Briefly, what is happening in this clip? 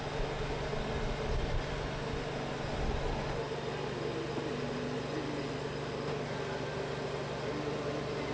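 A steady mechanical hum.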